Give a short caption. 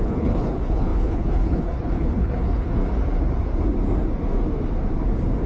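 Interior sound of a moving metro train carriage: a steady, loud rumble of wheels and running gear.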